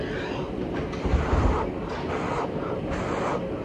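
Several short, faint breathy puffs of air blown by mouth across wet acrylic paint to spread it out, with a brief low rumble about one and a half seconds in.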